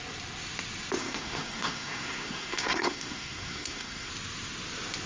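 Ground beef and mushrooms sizzling quietly in a hot cast iron pan: a faint steady hiss with scattered crackling pops.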